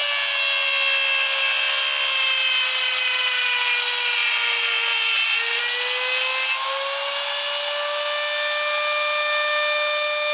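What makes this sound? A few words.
milling machine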